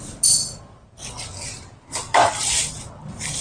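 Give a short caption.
Hand tools being handled and set down: a few rubbing, rustling scrapes.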